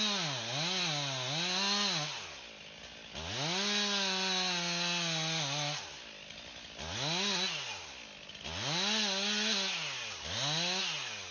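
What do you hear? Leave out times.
Stihl MS201 two-stroke chainsaw cutting into a dead blue cedar trunk, run at full throttle in repeated bursts with the engine pitch dipping and climbing back as it bogs under the cut and the throttle is worked.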